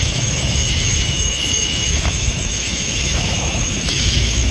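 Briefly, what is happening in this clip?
A faint, steady chorus of night insects such as crickets, trilling continuously at a high pitch.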